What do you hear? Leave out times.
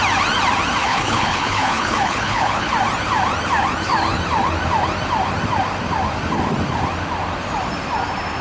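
Dennis Sabre fire engine's siren sounding on a blue-light run.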